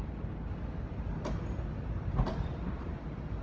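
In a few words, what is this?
traffic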